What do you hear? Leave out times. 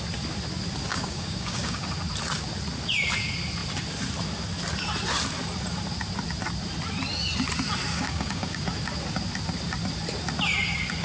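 Outdoor ambience with a steady low hum and a steady high-pitched drone, scattered light clicks and rustles, and a few short whistled calls, each sliding down in pitch and levelling off.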